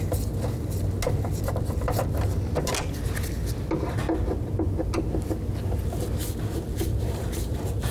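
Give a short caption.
Hand screwdriver working screws out of plastic dashboard trim: scattered light clicks, scrapes and taps of the tool, screws and panel.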